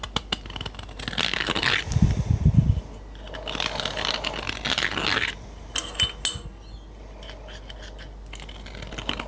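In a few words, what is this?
deburring tool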